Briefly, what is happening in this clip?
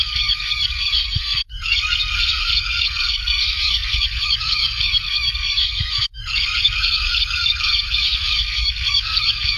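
A flock of gulls calling densely over one another, many overlapping cries with no pause.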